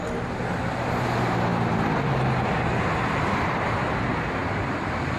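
Street traffic noise with a low engine hum, swelling around one and a half seconds in, under faint voices.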